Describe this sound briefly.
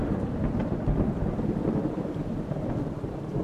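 Thunderstorm.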